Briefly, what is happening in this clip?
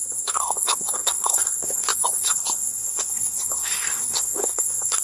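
Close-up eating sounds of rubbery boiled cow skin dipped in chili sauce: many small wet clicks of chewing and mouth noises.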